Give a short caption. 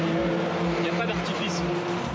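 Dallara Stradale's turbocharged 2.3-litre Ford EcoBoost four-cylinder idling steadily.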